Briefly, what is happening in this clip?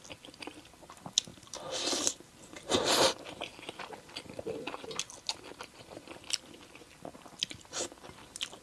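Close-miked eating.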